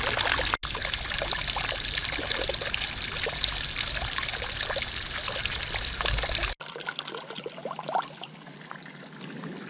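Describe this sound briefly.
Water running from a cast-iron drinking-fountain spout and splashing into its basin.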